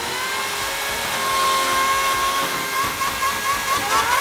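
Homelite 14-inch chainsaw starting and running with a steady motor whine. Its pitch wavers from about two and a half seconds in as the chain cuts into the plywood panel.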